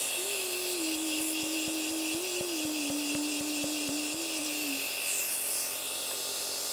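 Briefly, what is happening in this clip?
Compressor nebulizer's electric pump running steadily, a motor hum and drone under a hiss of air through the medicine cup, which has not yet run dry.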